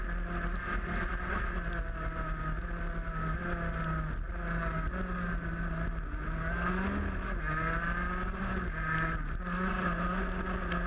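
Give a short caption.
125cc two-stroke shifter kart engine running hard at high revs, heard up close from on board. Its pitch climbs and drops in steps again and again as the driver shifts up and down through the gears.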